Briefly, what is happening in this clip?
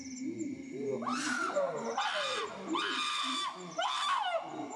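Chimpanzee pant-hoot.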